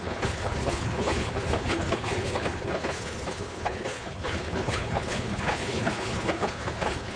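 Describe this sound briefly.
Freight cars of a sand train rolling past close by: open hoppers, covered hoppers and a tank car. Their steel wheels click over the rail joints in a steady clickety-clack over a continuous rumble.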